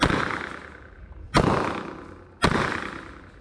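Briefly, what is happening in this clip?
Five semi-automatic pistol shots fired at uneven intervals, each with a long echoing decay.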